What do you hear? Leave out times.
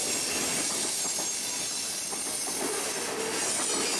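Norfolk Southern freight train rolling past, a steady noise of steel wheels on the rails.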